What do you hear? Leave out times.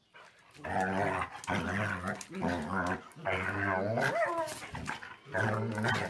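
Dogs play-fighting, with a run of long, low growls and some barks.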